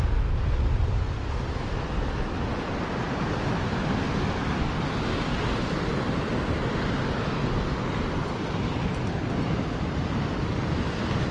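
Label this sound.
wind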